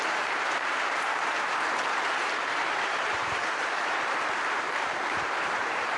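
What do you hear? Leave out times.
An audience applauding steadily, a dense sound of many hands clapping.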